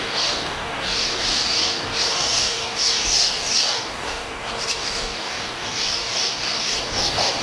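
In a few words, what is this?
bird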